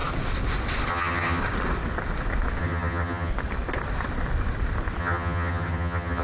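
Handling noise close to the microphone: scattered soft clicks and short rustles over a steady low rumble.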